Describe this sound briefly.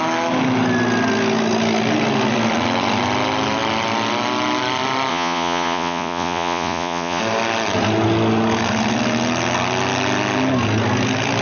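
Several small-car demolition derby engines running hard.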